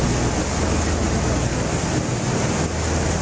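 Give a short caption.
River tour motor ship's diesel engine running steadily with a low hum, water rushing along the hull and wind buffeting the microphone.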